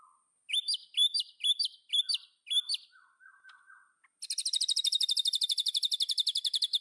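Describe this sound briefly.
White-rumped shama (murai batu) singing.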